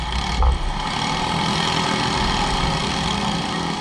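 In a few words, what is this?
kart engine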